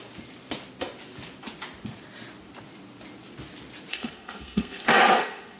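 A small metal pot knocking and clattering as a toddler handles it, with light taps throughout and one loud ringing clang about five seconds in as it meets the wooden floor.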